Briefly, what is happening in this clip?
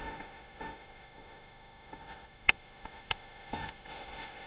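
Wind rushing over an action camera's microphone during a tandem paraglider flight, with sharp knocks and clicks several times.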